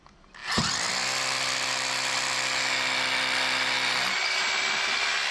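Electric hammer drill boring into a concrete roof slab, starting about half a second in and running steadily, drilling holes for the anchor fasteners that will hold an air conditioner's outdoor unit in place.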